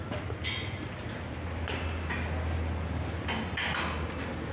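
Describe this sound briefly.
Irregular sharp metallic clanks and knocks, about six of them.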